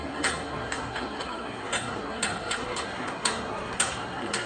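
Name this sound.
drawbar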